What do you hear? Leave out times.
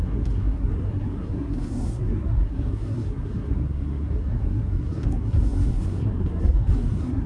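Cabin noise of a car being driven at low speed: a steady low drone from the engine and tyres on the road.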